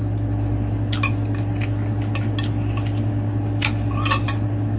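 Metal fork clicking and scraping against a ceramic plate, a scattered handful of short sharp clicks over a steady low hum.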